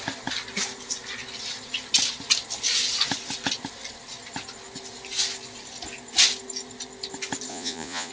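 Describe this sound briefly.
Footsteps, clothing rustle and handling knocks as people move slowly through a small, bare room, with a faint steady hum underneath.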